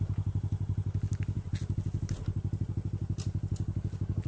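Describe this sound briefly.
Semi-automatic underbone motorcycle's small engine running with a fast, even putter.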